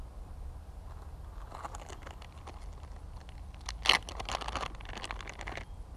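Plastic soft-bait package crinkling and rustling as hands handle it while rigging a fishing lure, with scattered crackles and one sharp, louder crackle about four seconds in, over a steady low rumble.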